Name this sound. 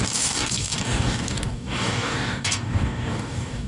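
person moving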